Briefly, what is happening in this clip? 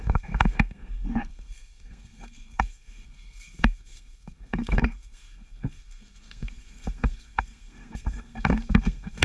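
Handling noise of an action camera being carried and moved: irregular knocks, taps and scrapes on the casing, over a steady low rumble of wind on the microphone.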